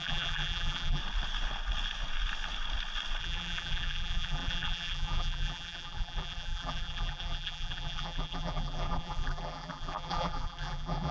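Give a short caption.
Rocky Mountain Thunderbolt mountain bike rolling fast over a dirt and gravel trail: a steady rush of tyre noise with many small rattles from the bike.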